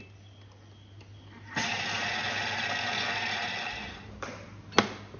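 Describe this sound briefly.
Thermomix lid set on and clicked into place.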